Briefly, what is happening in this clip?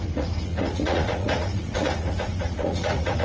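Felt-tip marker writing on a whiteboard: a string of short squeaky strokes, about eight of them spread unevenly, over a faint steady low hum.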